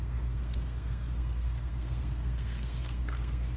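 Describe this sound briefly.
Light rustling and small clicks of cardstock being handled as brass paper fasteners join the limbs of a paper puppet, over a steady low hum.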